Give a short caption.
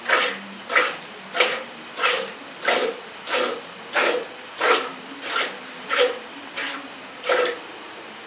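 Cow being milked by hand.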